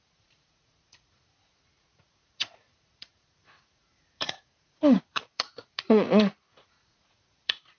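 Crisp crunching of bites into salted young ambarella fruit, as sharp separate clicks. Short hummed vocal sounds come about four and a half and five and a half seconds in.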